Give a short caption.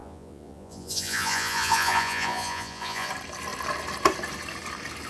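Fresh milk poured from a pail through cheesecloth into a glass jar.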